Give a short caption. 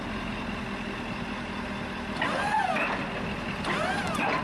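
Snowplow hydraulic pump whining in several short runs over the Ford F-550's engine idling steadily. Each run is a whine that rises in pitch.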